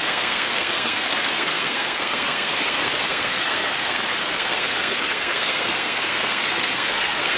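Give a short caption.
Flowing water rushing steadily, an even, bright hiss that does not change.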